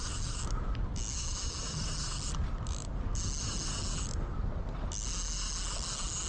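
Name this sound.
fishing reel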